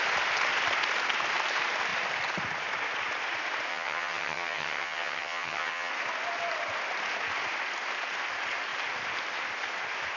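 Audience applauding, a dense, steady clapping that eases off slightly toward the end.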